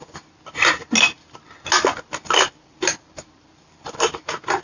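Cosmetics being handled and put into a clear plastic makeup pouch: a run of irregular short rustles, rubs and light knocks of plastic containers against the bag and each other.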